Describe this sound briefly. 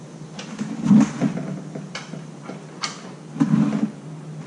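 Irregular knocks, scrapes and rustles of a Tesla Model Y's large headliner panel being pulled out of the car, rubbing and bumping against the pillars and door frame.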